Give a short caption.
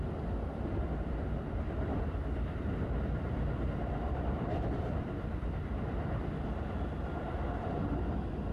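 Keikyu 1000-series train with a Siemens GTO-VVVF inverter, heard from inside the car while running.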